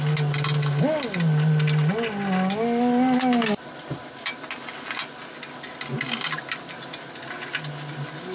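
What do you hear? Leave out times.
Scattered small metallic clicks and taps of hands and tools working screws and parts on a Dell PowerEdge R710 server's steel chassis.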